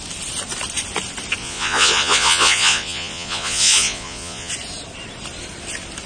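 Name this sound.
water splash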